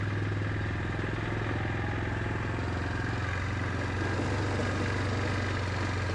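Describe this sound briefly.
ATV engine running steadily under way as the quad is ridden, a loud low drone.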